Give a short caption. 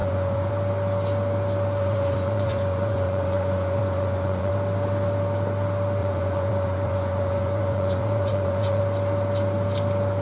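Steady electrical hum with a constant mid-pitched tone over it, and a few faint light clicks and taps from small parts and a thin tool being handled.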